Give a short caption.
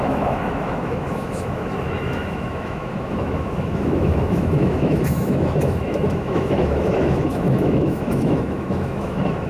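Running noise inside a Keihan Main Line train's passenger car at speed.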